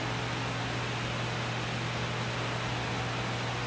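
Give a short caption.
Large gym floor fan running: a steady whoosh of moving air with a constant low motor hum under it.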